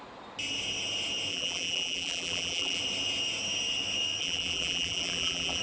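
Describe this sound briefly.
DART electric train moving off, its rumble slowly fading.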